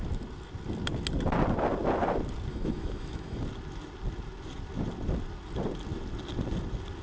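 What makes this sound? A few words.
wind noise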